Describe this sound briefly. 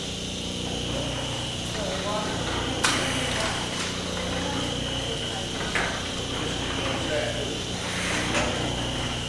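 Large belt-driven flatbed cylinder printing press running.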